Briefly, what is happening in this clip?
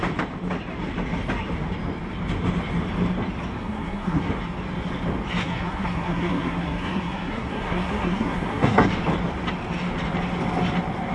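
Osaka Metro 31 series subway train running on the line.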